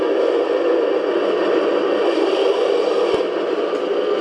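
RC T-34 tank's sound unit playing a steady simulated engine running sound through its speaker.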